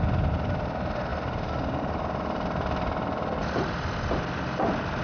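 Vehicle engine idling with a steady hum, with a few sharp knocks in the last two seconds.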